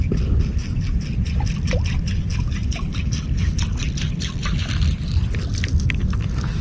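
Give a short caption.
Shallow shore water trickling and sloshing, heard as a fast patter of small ticks over a steady low rumble.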